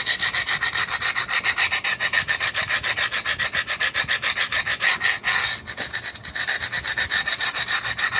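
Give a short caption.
A grey abrader scraped quickly back and forth along the knapped edge of a cherry quartz slab, a gritty rasping rub that dulls the sharp edge and knocks down the small ridges left by flaking.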